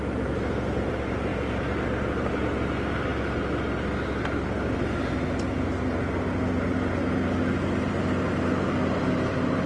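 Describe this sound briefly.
Peterbilt 389 semi truck's diesel engine idling steadily. The level shifts abruptly a few times.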